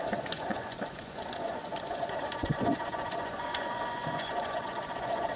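Underwater ambience recorded by the camera: a steady crackle of many small, sharp clicks over a faint hiss, with a thin steady hum and a couple of soft low thumps about two and a half seconds in.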